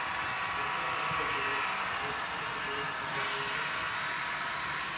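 A model train running on a layout: a steady mechanical running noise.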